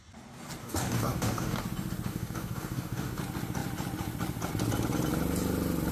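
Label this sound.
generator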